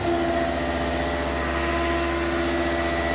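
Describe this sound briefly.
Tormach PCNC 1100 mill spindle running a 1/4-inch four-flute carbide end mill through a steel part: a steady machine hum with several cutting tones that switch on and off as the tool moves through the cut.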